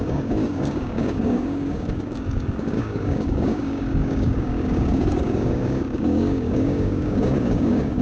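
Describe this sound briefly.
Dirt bike engine running on a trail ride, heard from the rider's own bike, its pitch rising and falling as the throttle is opened and closed.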